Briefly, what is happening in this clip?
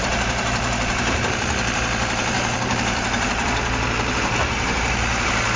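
Engine of a trailer-mounted concrete mixer pump running steadily at a constant speed.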